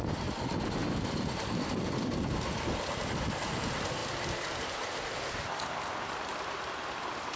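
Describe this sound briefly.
Garden-scale model trains running on outdoor track, with many small clicks and knocks from the wheels over the rails. The sound changes abruptly several times as the shots change.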